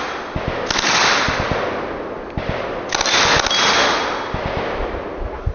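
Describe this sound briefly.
Submachine guns firing repeated full-auto bursts.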